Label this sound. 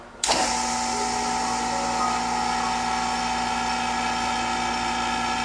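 vacuum pump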